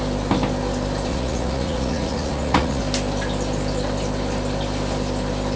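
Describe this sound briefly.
Aquarium equipment running: a steady low hum with faint water trickling and a few small ticks.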